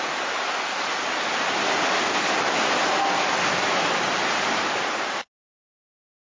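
Sea surf washing as a steady hiss, swelling slightly midway, then cutting off abruptly into silence a second or so before the end.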